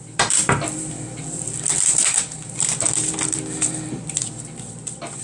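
A deck of oracle cards being shuffled by hand: a string of quick papery riffles and card slaps, loudest about half a second in and again about two seconds in.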